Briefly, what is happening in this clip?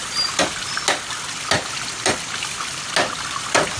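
Steady chopping on bamboo with a blade.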